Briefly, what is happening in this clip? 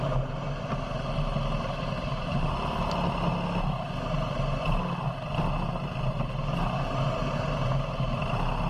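BMW HP2 Sport's air/oil-cooled boxer twin running at low, fairly steady revs as the bike rolls slowly off the track, through the pit lane and into the paddock, heard close up from the bike-mounted camera.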